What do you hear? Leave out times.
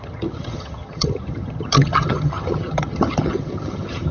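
Water lapping and slapping against the hull of a small fishing boat, with irregular small knocks and clicks.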